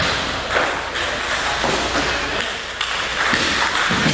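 Table tennis rally: the celluloid-type ball clicking off paddles and the table in quick, irregular ticks, with more ball strikes from neighbouring tables mixed in.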